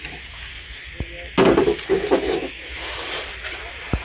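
A sharp knock about one and a half seconds in, then a brief run of softer clatters, as a hollow plastic character mug is handled against a wooden shelf.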